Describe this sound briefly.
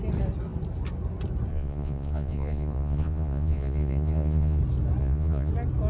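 Steady low rumble of a moving passenger vehicle heard from inside the cabin.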